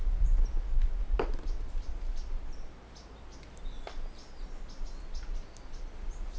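Outdoor ambience: a low wind rumble on the microphone under scattered high chirps of small birds and insects, with a sharp click about one and a half seconds in.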